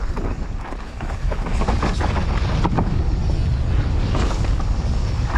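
Downhill mountain bike rolling down a rocky dirt trail: a loud, steady low rumble of wind on the microphone and tyres on dirt, with the bike's chain and suspension rattling and knocking over stones.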